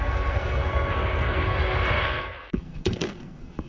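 Airbus A380's four jet engines at takeoff power: a loud steady rumble with a thin whine on top, which cuts off abruptly about two and a half seconds in. A few sharp clicks and knocks follow.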